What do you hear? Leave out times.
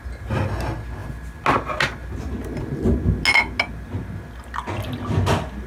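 Ice cubes clinking in a tall glass.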